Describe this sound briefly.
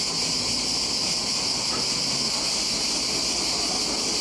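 Steady, high-pitched chirring of crickets or similar insects.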